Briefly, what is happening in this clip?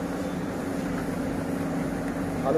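Ground spices and mustard paste frying in hot oil in an iron kadai, stirred with a metal spatula. A steady sizzle sits over a constant low hum.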